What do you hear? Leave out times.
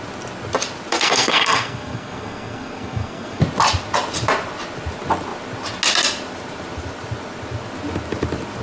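Cats batting at a stick toy in a cardboard play box, with the toy's stick and their paws knocking against the cardboard and floor: three bursts of quick clattering taps.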